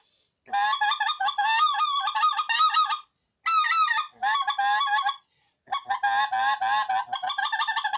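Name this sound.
goose call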